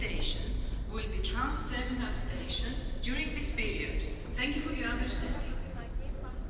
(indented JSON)
{
  "title": "Petralona-Monastiraki, Athens, Greece - (534) Metro ride from Petralona to Monastiraki",
  "date": "2019-03-10 16:28:00",
  "description": "Binaural recording of a ride with M1 line from Petralona to Monastiraki.\nRecorded with Soundman OKM + Sony D100",
  "latitude": "37.97",
  "longitude": "23.71",
  "altitude": "48",
  "timezone": "Europe/Athens"
}